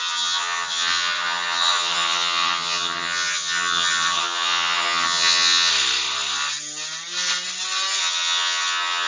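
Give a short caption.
Handheld rotary tool with a cut-off wheel cutting through the plastic hinge tab of a turntable dust cover: a whining motor under loud grinding, its pitch sagging and recovering as the wheel bites.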